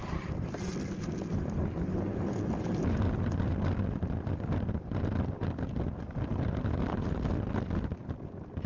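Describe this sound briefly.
Bicycle riding with wind buffeting the action camera's microphone over tyre rolling noise.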